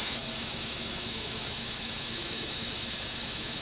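Cincinnati Milacron Arrow 750 machining center's spindle running at high speed, a steady high-pitched whine. Right at the start there is a brief loud rush as the speed is stepped up from 3,000 RPM, and the whine then settles at a higher pitch.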